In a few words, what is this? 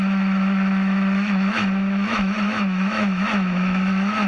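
nitro R/C engine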